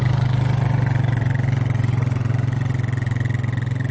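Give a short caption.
A large engine running steadily close by: a loud, low, even sound with a fast pulse and no change in speed.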